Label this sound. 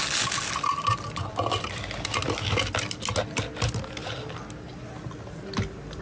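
coffee grinder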